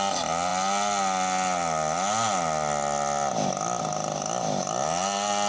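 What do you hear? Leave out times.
Stihl 070 two-stroke chainsaw running under load as it rips lengthwise down a very large log.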